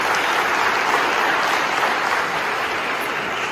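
Audience applauding, a dense steady clapping that begins to die down over the last second or so.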